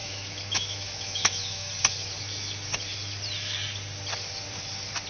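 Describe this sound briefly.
A knife blade digging into soil.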